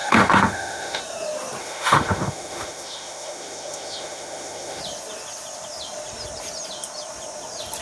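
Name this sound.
chopping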